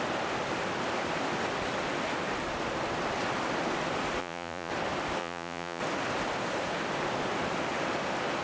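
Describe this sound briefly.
Rapids of a fast, rocky river, whitewater rushing over boulders in a steady, even hiss and rush.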